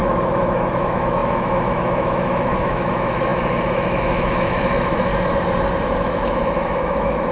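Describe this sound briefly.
Car driving on the road.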